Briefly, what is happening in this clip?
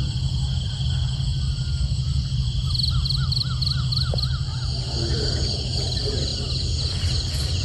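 Crickets and other insects chirping steadily and faintly.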